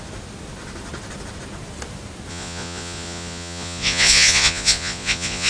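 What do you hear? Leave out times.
Coloured pencil on paper: a quiet stretch.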